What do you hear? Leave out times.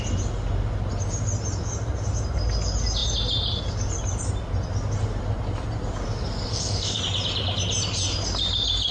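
Birds chirping and calling on and off.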